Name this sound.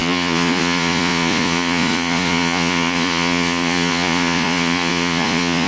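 sawmill engine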